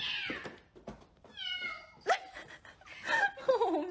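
A domestic cat meowing loudly and repeatedly, about four insistent calls that mostly fall in pitch, the last one long. These are the cries of a cat with separation anxiety.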